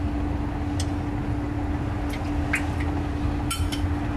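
Tamarind water heating in a steel wok on a cooktop, with a few faint ticks and pops from the liquid over a steady hum and low rumble.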